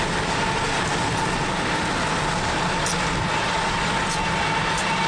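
Union Pacific diesel locomotive hauling a freight train past: a steady, loud rumble of engines and rolling wheels with a constant high tone running through it.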